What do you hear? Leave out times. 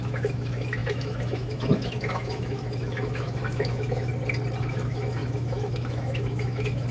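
Aquarium water trickling and dripping where the filter return disturbs the surface, over a steady low hum, with a few louder drops scattered through.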